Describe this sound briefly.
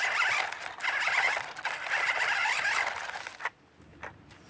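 Electric motor and gearbox of a Cheetah King 1:16-scale RC rock crawler whining as it drives. The whine starts and stops several times.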